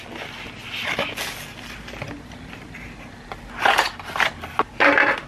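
Hands handling gel nail product packaging: a soft rustle of cardboard boxes, then several sharp clicks and taps of a hard plastic nail-strip case near the end.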